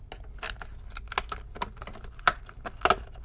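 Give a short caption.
Plastic front bezel of a laptop screen being pried and peeled away from the LCD: irregular clicks, snaps and scraping of plastic and double-sided adhesive tape, over a steady low hum.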